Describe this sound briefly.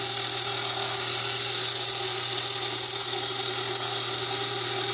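Small water-cooled lapidary trim saw running steadily with a hum and a high grinding hiss as an agate is pushed through the blade.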